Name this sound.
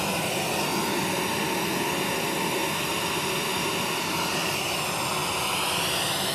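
loudspeaker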